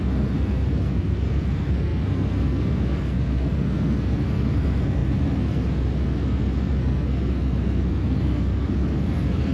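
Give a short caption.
Harbour ferry's engines droning steadily under way, with the rush of water from the churning wake behind the stern.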